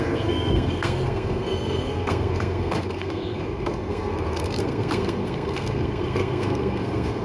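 Handling noise: half a dozen sharp taps and clicks as boxed chocolate bars are picked up, shuffled and set down, over a steady low background rumble.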